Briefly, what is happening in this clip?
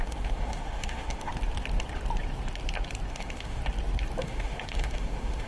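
Muffled underwater sound heard through the camera: a steady low water rumble with a constant scatter of small clicks and crackles.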